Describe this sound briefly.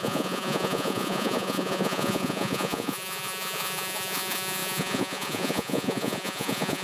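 Ford 7.3-litre Power Stroke V8 turbo diesel idling close up, with a dense rapid clatter.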